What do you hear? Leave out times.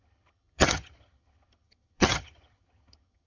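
A 9mm PPS-43C pistol firing single semi-automatic shots.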